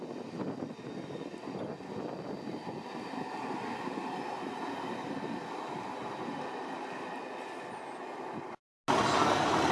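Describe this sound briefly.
Locomotive-hauled train of coaches moving through the station, a steady rumble of wheels on rail.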